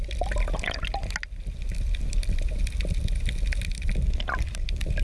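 Water sloshing and gurgling around a GoPro held underwater from a kayak: a muffled low rumble with scattered clicks and crackles. About a second in there is a sharp knock, and the higher sounds drop away.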